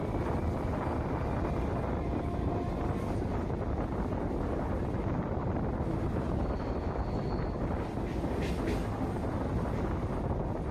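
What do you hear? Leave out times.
Suburban electric local train (EMU) running along the line, heard from its open doorway: a steady, loud rumble of wheels on the track.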